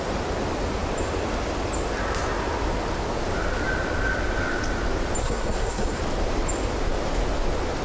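A tom eastern wild turkey gobbling in the distance, faint, from about one and a half to four and a half seconds in, over a steady rushing background noise.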